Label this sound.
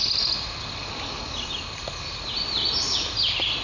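songbird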